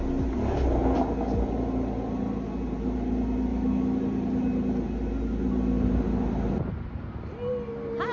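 Porsche 911's flat-six engine running at low revs as the car creeps forward, a steady hum that cuts off about seven seconds in.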